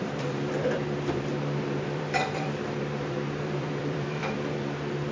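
Three light metallic clinks, the loudest about two seconds in, as a piston and connecting rod are handled in a parts box, over the steady hum of a fan.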